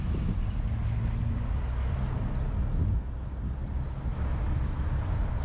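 Street traffic: a motor vehicle's engine runs past, a low rumble with a faint steady hum, over a continuous outdoor background.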